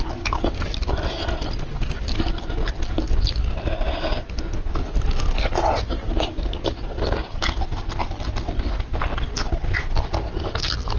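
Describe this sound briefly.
Close-miked mukbang eating: chewing and crunching of fried patin catfish with rice and sambal, eaten by hand, with many sharp wet mouth clicks throughout.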